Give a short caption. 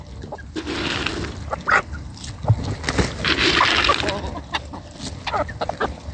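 Domestic chickens clucking while a mixed flock feeds on grass.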